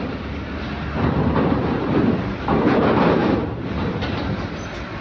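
Heavy cargo truck driving off a ferry's bow ramp onto a steel grated ramp, its engine running and the metal ramp clattering under the wheels, in two louder surges about a second in and around three seconds in.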